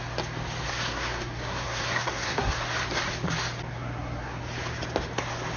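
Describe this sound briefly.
Hands kneading challah dough on a floured stone countertop: faint, irregular soft pushes and slaps of the dough against the counter, over a steady low hum.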